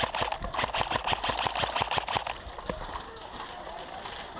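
Airsoft electric rifle firing on full auto: a rapid run of sharp shots about ten a second that stops about two and a half seconds in, followed by a few scattered clicks.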